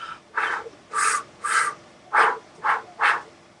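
Six short, quick breaths blown and drawn through pursed lips without a harmonica, about two a second, miming the blow-draw pattern of a harmonica lick (three blow, three draw, four draw, five blow, six blow twice).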